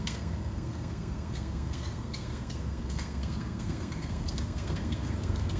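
Wind-driven snow ticking against window glass in a snowstorm: irregular faint ticks, several a second, over a low steady rumble of wind.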